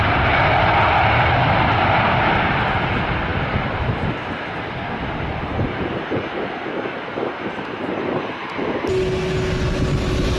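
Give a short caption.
Jet airliner's engines running loud as it passes.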